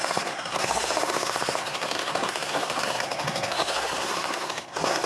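Airsoft M60 support guns firing long full-auto bursts, a rapid, continuous rattle of shots that breaks off briefly about half a second in and again near the end.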